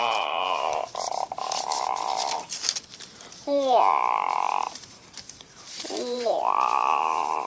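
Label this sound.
monster roar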